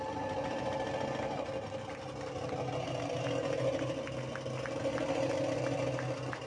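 Belly-dance drum solo played as a continuous drum roll, with sharp taps standing out from about halfway through.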